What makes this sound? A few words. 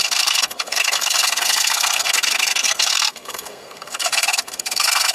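hand saw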